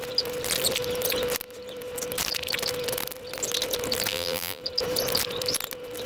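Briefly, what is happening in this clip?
Close-miked eating of pani puri: crisp hollow puris cracking and crunching, with wet chewing and mouth sounds, making dense sharp crackles throughout.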